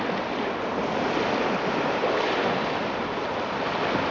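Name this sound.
sea waves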